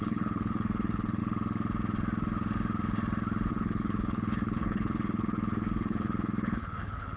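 Motorcycle engine running steadily under load, recorded from on the bike while climbing; the rider says it is not building pressure or picking up power because of the low oxygen at altitude. The engine note drops and turns quieter about six and a half seconds in.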